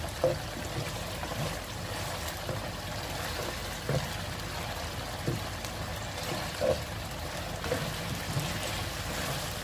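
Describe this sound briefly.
Boneless chicken pieces frying in oil in a nonstick wok, a steady sizzle, with a plastic spatula scraping and knocking softly against the pan as they are stirred.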